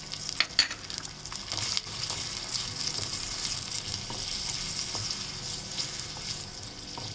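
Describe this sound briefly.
Chopped tomatoes sizzling in hot ghee with onions in a small wok, stirred with a wooden spoon.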